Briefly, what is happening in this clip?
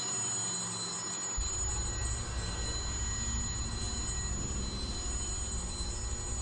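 Jean Tinguely's motorised kinetic sculptures running: metal wheels, belts and arms turning with squeals, a steady high-pitched whine and scattered clicks.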